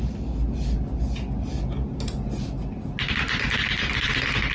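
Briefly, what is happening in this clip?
Mechanical keyboard typing: a GAS67 with PE foam mod, lubed KTT Red Wine linear switches on 48g springs and GMK Arctic clone OEM-profile keycaps.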